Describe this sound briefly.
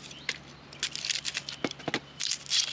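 Dry red onion skins crackling and tearing as they are peeled off with a knife, in irregular bursts.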